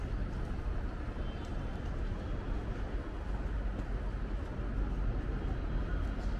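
Steady city street ambience, a low rumble of passing traffic.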